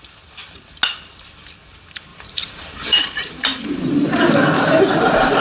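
Forks clicking and scraping on plates and takeout containers, a few separate sharp clinks during a silent meal. About two-thirds of the way in, a steady swell of studio audience noise rises and holds.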